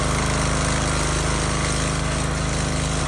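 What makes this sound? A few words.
pressure washer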